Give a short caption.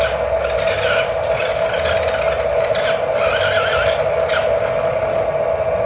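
Small electric motor and gearbox of an RC articulated dump truck whining steadily as it drives slowly.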